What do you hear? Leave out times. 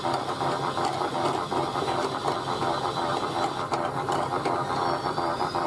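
Chad Valley toy washing machine running, its small motor and plastic gears making a fast, steady rattling clatter as the drum tumbles the clothes.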